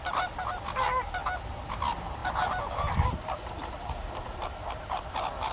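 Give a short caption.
Flock of greater flamingos honking: a dense, goose-like clamour of many overlapping calls, the calling of a flock in group display.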